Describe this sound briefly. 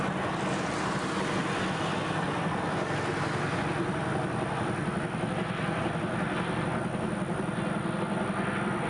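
Boeing CH-47 Chinook tandem-rotor helicopter flying low on approach to land, its twin rotors and engines giving a loud, steady beating drone.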